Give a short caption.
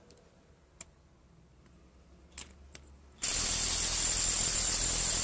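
DeWalt DCF897 3/4-inch brushless cordless impact wrench hammering on truck wheel nuts through a 41 mm impact socket. It runs in four long bursts of steady rattling impacts.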